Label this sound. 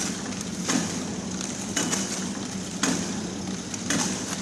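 packing machine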